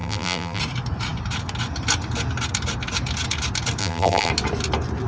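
Small scattered metal clicks and light rubbing from the new front shock absorber's lower mount being handled and lined up on its guides by hand, with a short cluster of louder clicks about four seconds in, over a low steady hum.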